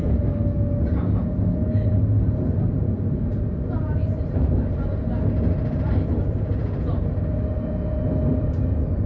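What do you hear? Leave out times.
Light rail tram running along its line, heard from inside the passenger car: a steady rumble of wheels and running gear with a steady whine held throughout. Faint passenger voices sit in the background.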